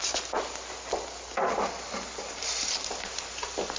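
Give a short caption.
A series of sharp knocks and taps at uneven intervals, about ten in all.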